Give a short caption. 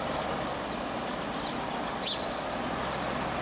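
Open-air ambience.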